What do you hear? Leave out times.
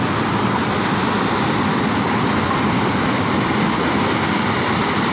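Steady rushing of surf breaking and washing up a stony beach.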